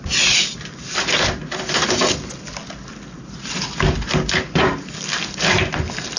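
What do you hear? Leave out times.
Clear slime being mixed and worked, giving irregular sticky clicks and pops of trapped air.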